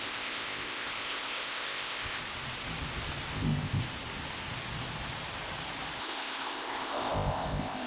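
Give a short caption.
Steady rain with rolling thunder.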